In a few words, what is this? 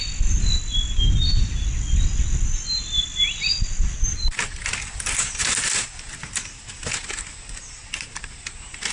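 bamboo cutting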